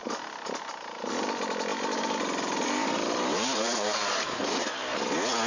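Dirt bike engine revving as it is ridden, its pitch rising and falling several times with the throttle.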